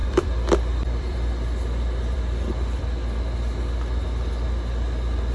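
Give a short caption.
Steady low rumble throughout.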